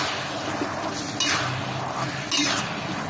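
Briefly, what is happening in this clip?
Baby corn sizzling in oyster sauce in a metal wok.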